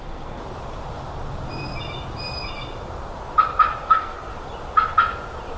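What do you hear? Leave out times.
Turkey yelping on a hunter's call.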